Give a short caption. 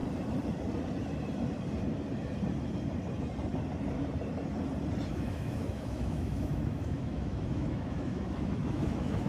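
Intermodal freight train's double-stack well cars rolling past: a steady rumble of wheels on rail.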